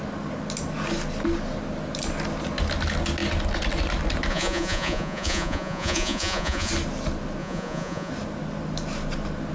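Computer keyboard keys clicking: a few single taps, then a quick run of typing in the middle, then a few more taps.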